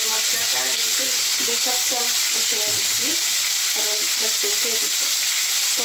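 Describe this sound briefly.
Chicken pieces in a spiced flour coating frying in hot oil in a stainless steel pot: a steady sizzle, with a metal spoon clicking against the pot now and then as the pieces are turned.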